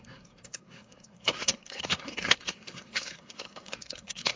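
Plastic drinking straws and tape being handled and pressed back together: light, irregular clicks and crinkles that start about a second in.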